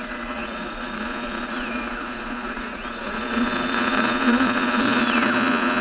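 Portable radio being tuned between stations: hiss and hum with whistling tones that hold, then slide down and back up several times, growing louder about halfway through.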